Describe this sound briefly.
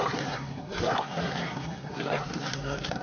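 Small waves lapping softly at the lake shore in irregular splashes while a spinning reel is wound in.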